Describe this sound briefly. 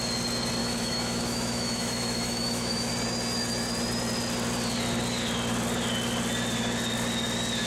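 Steady low drone of engines under the hiss and crackle of shielded metal arc (stick) welding on a steel pipe joint.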